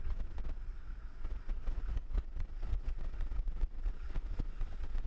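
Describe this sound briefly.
Wind buffeting a helmet-mounted action camera's microphone on a fast mountain-bike descent, with a steady low rumble and frequent short knocks and rattles from the tyres and bike running over loose gravel.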